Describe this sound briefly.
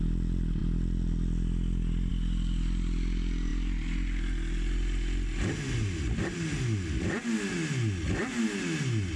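A BMW S1000RR's inline-four engine idling steadily through a GR GP-style silencer with the dB killer and honeycomb grille removed.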